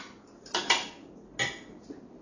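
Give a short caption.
Cutlery clinking and tapping against plates during a meal.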